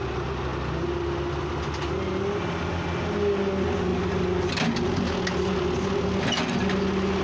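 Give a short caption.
Diesel farm tractor engines running steadily.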